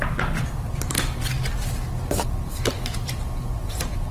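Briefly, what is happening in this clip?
Hands handling and unpacking a cardboard knife box and its contents.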